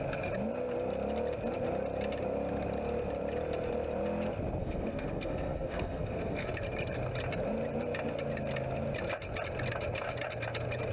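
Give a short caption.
Off-road race vehicle's engine heard from inside the cockpit, revving up and falling back again and again as it is driven hard over rough desert track, with knocks and rattles from the chassis throughout.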